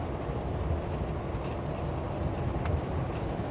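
Steady low road and engine rumble heard inside the cab of a Class C motorhome cruising at highway speed.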